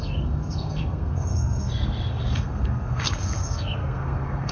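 Small birds chirping and tweeting in short scattered calls, over a low steady hum.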